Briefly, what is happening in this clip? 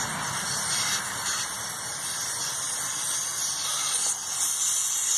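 Air hissing steadily out of a Penguin amphibious ATV's low-pressure rear tyre through the valve stem as the valve core is unscrewed, letting the tyre down.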